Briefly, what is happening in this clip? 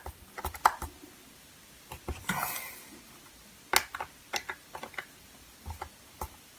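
Small screwdriver driving a screw into a 3D-printed ABS plastic case.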